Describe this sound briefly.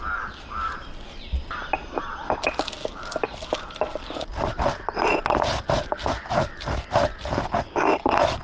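Stone roller crushing dried red chillies and whole spices on a stone grinding slab (sil-batta).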